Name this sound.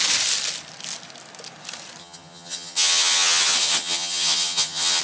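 plastic bag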